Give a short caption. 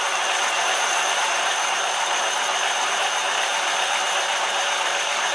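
Hardin Triad planetary concrete wet polisher switched on and running steadily, its 100-grit diamond heads grinding a wet concrete countertop: a steady motor whine over a loud grinding hiss.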